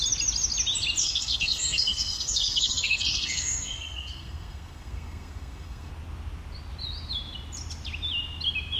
berlin, marienhöher weg - park, morning ambience
solstice, after sunrise, morning ambience